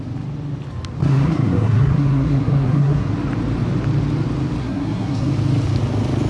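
A quiet street, then about a second in a motor vehicle's engine comes in, running steadily with a low hum over road and wind noise.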